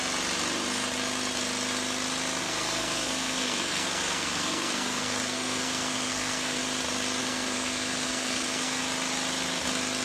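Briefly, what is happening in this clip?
Caterpillar D2 crawler's engine running steadily, its speed dipping and recovering briefly several times.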